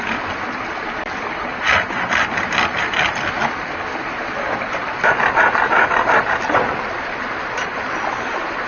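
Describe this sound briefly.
Steady rush of running water.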